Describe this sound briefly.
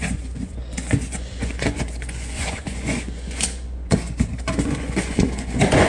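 Cardboard shipping box being pulled open and handled by hand: flaps scraping and rustling, with many small clicks and crinkles.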